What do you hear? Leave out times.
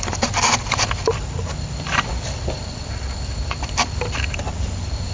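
Handling noise and footsteps: scattered clicks, knocks and shuffles as the camera is set down and a person walks across a concrete garage floor, over a faint low steady hum.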